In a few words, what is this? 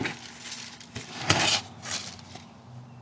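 packaging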